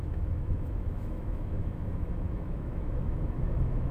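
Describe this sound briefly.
Cabin noise inside a Toyota Noah 70-series minivan on the move.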